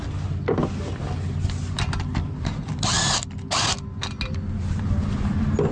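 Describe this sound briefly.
Cordless drill/driver backing out the valve-cover bolts on a V-twin OHV mower engine, its motor running in a few long spells, with sharp metal clicks and knocks in between.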